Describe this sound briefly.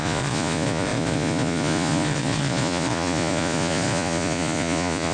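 Engine of a classic first-generation Chevrolet Camaro convertible running steadily at low speed as the car rolls slowly past.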